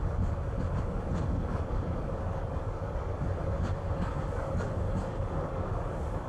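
Fully loaded coal hopper wagons of a long freight train rolling past: a steady low rumble of wheels on the rails, with light clicks scattered through it.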